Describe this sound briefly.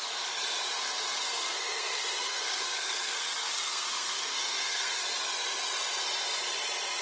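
Handheld gas torch burning with a steady hiss as its flame is played along a muzzleloader barrel to heat it for plum-brown browning.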